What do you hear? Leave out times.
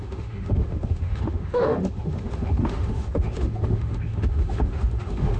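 Puppies' paws and claws tapping and scuffling on wooden deck boards, many short irregular clicks and knocks.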